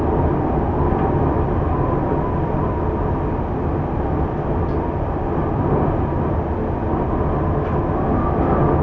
Midnight windstorm in Longyearbyen, Svalbard - Longyearbyen, Svalbard
Windstorm over Longyearbyen, Svalbard